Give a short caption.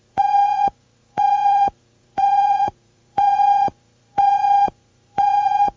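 Videotape line-up test tone.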